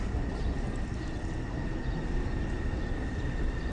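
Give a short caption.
Steady low rumble of passing traffic, swelling now and then.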